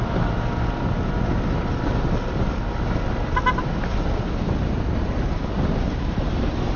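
Wind buffeting and road rumble on a lavalier mic inside a closed-visor motorcycle helmet, over a Yamaha NMAX scooter's engine running at about 60 to 70 km/h. A short run of quick high beeps about three and a half seconds in.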